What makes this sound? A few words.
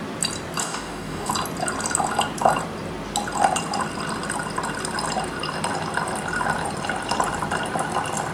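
liquid pouring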